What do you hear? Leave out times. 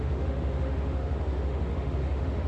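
GE P42DC diesel locomotive engine running with a loud, steady low rumble and a steady hum over it.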